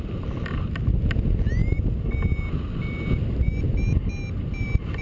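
Paragliding variometer beeping about four times a second, a steady climb tone. In the middle the beeps stretch into longer tones that slide in pitch, and the quick beeping picks up again near the end. Underneath is steady wind rush on the microphone from the glider's airspeed.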